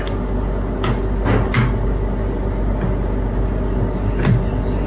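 A few faint taps and clicks of smartphones being handled and set down among other phones on a table, over a steady low hum.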